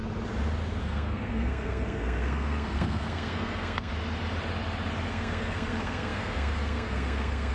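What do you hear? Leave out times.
Wood grinder's engine running steadily, with gusts of wind rumbling on the microphone now and then.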